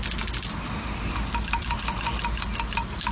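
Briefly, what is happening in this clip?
A PCV valve being shaken in repeated runs, its internal check valve rattling quickly; a free rattle like this shows the valve is moving and not stuck. Short hisses of aerosol mass airflow sensor cleaner sprayed into it come between the shakes.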